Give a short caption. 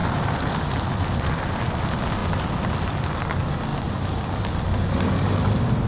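A car driving slowly past close by: tyre noise on the rough road under a steady rushing hiss.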